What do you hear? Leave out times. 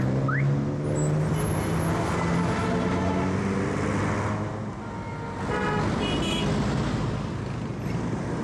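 Busy road traffic.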